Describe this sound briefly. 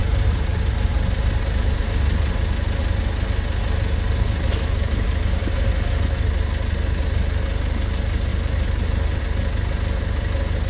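An engine idling steadily with a low rumble.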